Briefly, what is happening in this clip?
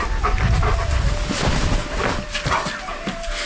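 Dog panting in short breaths while waiting for its ball.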